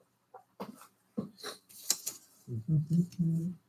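Scattered rustles and sharp clicks of 7-inch vinyl records in paper sleeves being handled and pulled from a collection. Near the end comes a short wordless sound from a man's voice.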